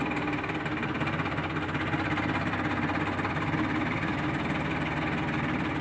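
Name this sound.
tractor engine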